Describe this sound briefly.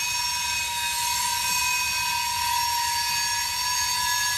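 Freight train cars rolling past on steel rails, the wheels squealing in steady high tones over the rumble of the wheels.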